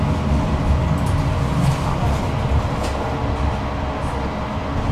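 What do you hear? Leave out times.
Tram running on its rails.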